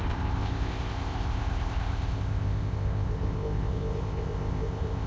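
Engine of a welding rig truck idling, a steady low hum at an even level.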